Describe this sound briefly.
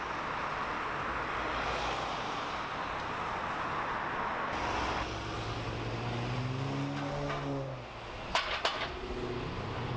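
Supercar engines passing and accelerating in city traffic, with engine notes rising and falling with the revs.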